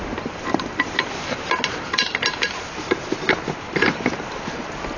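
Cookware being handled: a run of about a dozen irregular sharp clicks and light knocks, thickest around two seconds in and again at about four seconds.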